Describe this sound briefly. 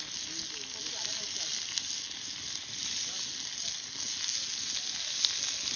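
Pork sizzling on a stone slab over an open wood fire: a steady hiss with many small crackling pops.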